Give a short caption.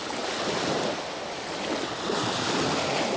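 Small waves washing up on a sandy shore.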